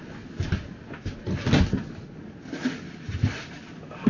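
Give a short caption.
Overhead trailer cabinet being opened, shut and rummaged.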